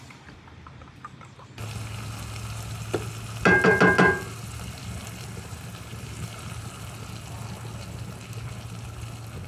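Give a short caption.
A wooden spoon beating eggs in a ceramic bowl.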